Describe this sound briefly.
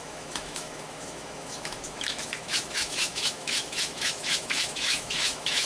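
A thin stream of tap water running onto a swimming crab and a wooden cutting board, with scattered clicks and scrapes of crab shell being handled and rinsed.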